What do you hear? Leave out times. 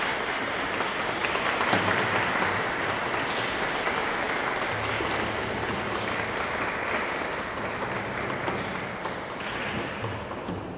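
Audience applauding: a dense patter of many hands clapping that holds steady.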